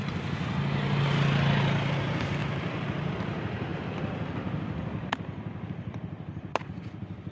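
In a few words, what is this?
knife chopping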